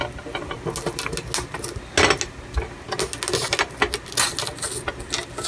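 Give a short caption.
Ear of sweet corn crackling and popping as its kernels char directly on a hot electric coil burner, with irregular sharp snaps, some louder than others.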